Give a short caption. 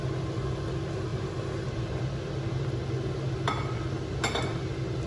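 Steel pot of rice porridge boiling over high heat, heard as a steady low rumble and hum.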